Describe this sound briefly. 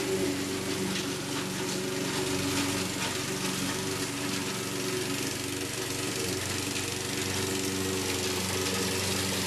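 Honda HR194 push lawn mower's engine running steadily while the mower cuts grass.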